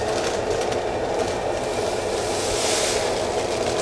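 Malted grain poured from a paper bag into a plastic bucket, a steady rattling rush that holds unbroken.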